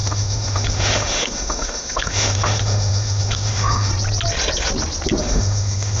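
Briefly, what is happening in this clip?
Fingers picking at and pulling apart sticky spiced pork intestine on a banana leaf, making scattered soft wet clicks.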